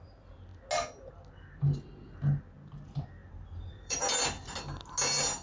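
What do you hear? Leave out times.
Metal slotted spoon clinking and scraping against a pressure-cooker pot as boiled potatoes are scooped out and set in a plastic colander, with a few soft thuds.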